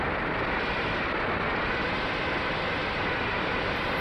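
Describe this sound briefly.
FPV racing quadcopter's brushless motors and propellers whining, heard through its onboard camera.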